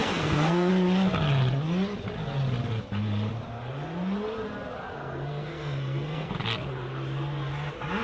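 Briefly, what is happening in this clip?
Toyota GR Supra's swapped 2JZ turbocharged straight-six being revved up and down hard as the car drifts, with tyre squeal and skidding under it. There is a single sharp crack late on.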